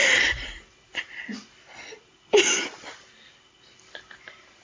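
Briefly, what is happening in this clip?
A woman's stifled, breathless laughter close to the microphones: four breathy bursts of laughing and exhaling, the last two longest.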